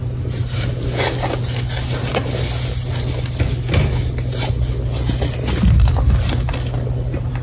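Soft rustling, crinkling and small clicks as a diapered baby monkey and nursing kittens squirm against their mother cat, the disposable diaper crinkling as they move. There are two dull thumps, a faint one about three and a half seconds in and a louder one about five and a half seconds in, over a steady low hum.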